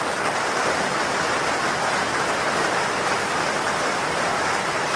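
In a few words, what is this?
rain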